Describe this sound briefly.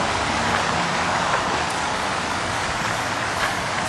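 Steady outdoor background hiss, with a few faint clicks scattered through it.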